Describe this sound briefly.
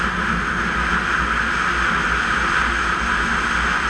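Snowmobile engine running steadily at trail-cruising speed, an even drone with no change in pitch, over a heavy low rumble of wind on the microphone.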